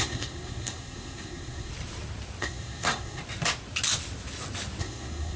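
Discs and their case being handled: about six short, sharp clicks and taps, the loudest three coming close together between three and four seconds in.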